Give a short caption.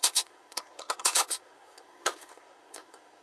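Irregular metallic clicks and clinks, some in quick clusters, from a cordless tool, a nut and a washer being worked off a gear on the Atlas horizontal milling machine's gear housing.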